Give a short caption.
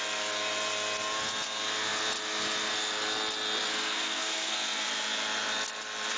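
Backpack cotton picker's small engine running steadily at constant speed, driving the picking wand as it works through the cotton plants.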